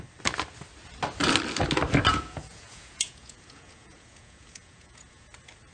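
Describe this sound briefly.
Small metal parts and hand tools clinking and clattering against a chainsaw crankcase as it is taken apart: several short clatters and sharp clicks.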